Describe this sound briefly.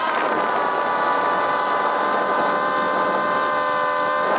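Quadcopter drone's electric motors and propellers whining, heard from a camera slung beneath it.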